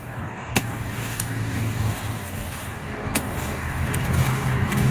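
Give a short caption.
A small hand digging tool chopping into grassy soil, giving a few sharp knocks as it strikes the ground.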